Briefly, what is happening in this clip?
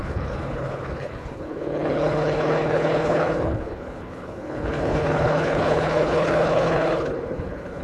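2012 Ford Mustang GT's 5.0 Coyote V8 through long-tube headers, an off-road X-pipe, a resonator delete and a Borla ATAK axle-back, accelerating in several loud pulls that rise in pitch, with short, rougher, quieter dips between them.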